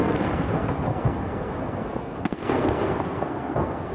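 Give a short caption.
Aerial firework shells bursting in a near-continuous barrage of bangs and booms, one after another.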